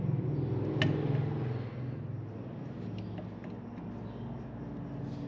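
Brake pads being fitted back into a rear disc brake caliper: a sharp metallic click about half a second in and a few faint ticks later, over a steady low hum.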